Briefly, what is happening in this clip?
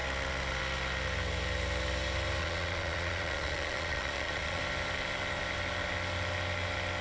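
Microlight aircraft engine running in flight, a steady drone whose pitch rises and dips a few times.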